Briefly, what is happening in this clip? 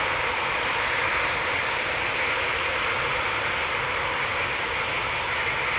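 The twin Eurojet EJ200 turbofans of a Eurofighter Typhoon whining steadily at low power as the jet taxis onto the runway.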